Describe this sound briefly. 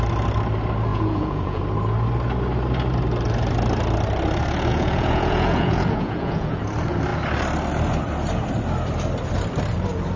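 Mahindra 575 DI tractor's four-cylinder diesel engine running under load as it hauls a trolley heaped with soil, its note rising and falling.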